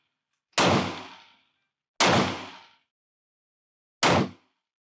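Three 9mm pistol shots. The first two, about one seconds in and just past two seconds, ring on with a long reverberant tail that dies away over most of a second. The third, past four seconds, has its reverb reduced and stops short.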